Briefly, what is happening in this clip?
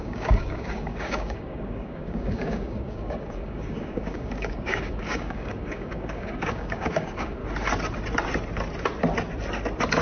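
Cardboard and plastic mouse packaging being handled: scattered taps, scrapes and rustles with several sharp clicks.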